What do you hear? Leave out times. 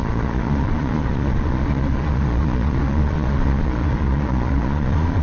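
Steady in-cabin road noise of a 2022 Infiniti QX55 cruising at highway speed: tyre and wind rush over a low hum from its 2.0-litre variable-compression turbo four.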